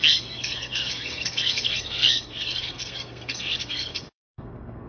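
Tern calling: many high calls crowding over one another, with two louder ones near the start and about two seconds in. The calling cuts off abruptly about four seconds in, leaving a faint hiss.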